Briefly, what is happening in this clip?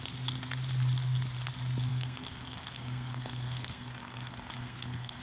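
Campfire crackling and sizzling under a trout cooking on a plank, with a handful of sharp pops.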